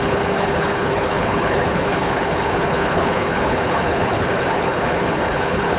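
Steady cockpit noise of a Boeing 737 Classic full flight simulator in a climb: simulated engine and airflow noise with a steady hum running through it.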